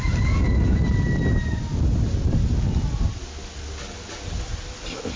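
Wind buffeting the microphone: a heavy, uneven low rumble that eases off in the middle and picks up again near the end. A thin high tone sounds for a second or two near the start.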